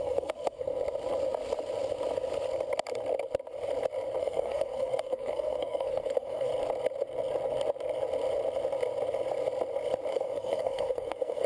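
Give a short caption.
Cyclocross bike being ridden: steady rolling and wind rumble with occasional short knocks from bumps in the ground.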